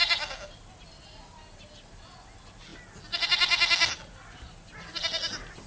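Goats bleating three times, short wavering calls, with the middle one the longest.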